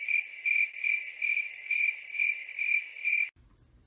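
Cricket chirping, a high chirp repeated evenly about two and a half times a second, which cuts off abruptly about three and a half seconds in. A faint low room hum follows.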